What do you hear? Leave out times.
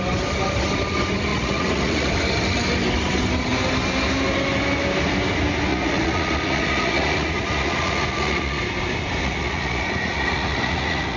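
Electric suburban train at a station platform.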